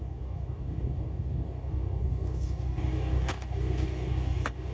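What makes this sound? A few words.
post-hole digger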